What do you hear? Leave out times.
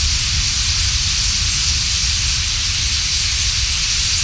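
Steady hiss from a huge flock of common starlings.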